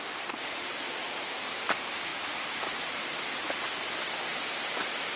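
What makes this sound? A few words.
noise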